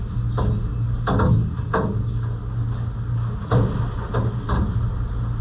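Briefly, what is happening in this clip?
Rainy city ambience.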